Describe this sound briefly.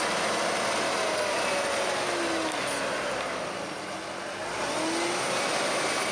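JCB 435S wheel loader's diesel engine running and revving up and down while it drives and works its buckrake.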